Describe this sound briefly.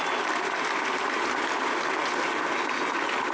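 Audience applauding: many hands clapping at once, steady throughout.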